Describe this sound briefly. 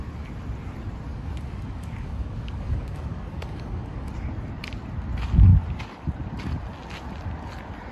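Street sounds heard while walking: a steady low wind rumble on the microphone.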